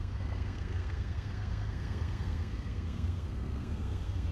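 Auto-rickshaw's small engine running steadily while riding in traffic, heard from inside the open cabin, a low rumble mixed with the noise of surrounding motorbikes and cars.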